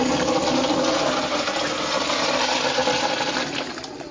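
Kohler high-efficiency urinal (about 0.125 gallon per flush) flushing: a loud, steady rush of water through the bowl that dies away near the end.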